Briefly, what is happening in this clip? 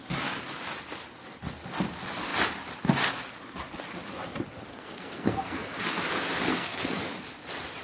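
Thin plastic bag crinkling and rustling as it is pulled off a cardboard parcel, with the box being handled and knocked.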